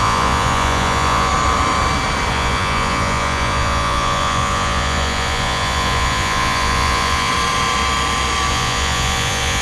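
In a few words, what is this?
electric motor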